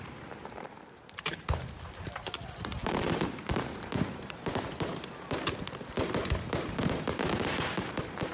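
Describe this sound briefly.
Aerial fireworks bursting.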